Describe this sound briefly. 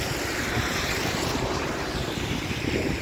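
Wind buffeting the microphone over a steady rushing hiss of wind and wet-road traffic.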